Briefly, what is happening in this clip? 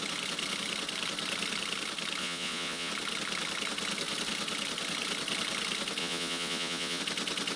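Teletype Model 33 ASR printing without pause: the steady, rapid mechanical clatter of its typing unit striking characters onto the paper, with the carriage stepping along and returning between lines.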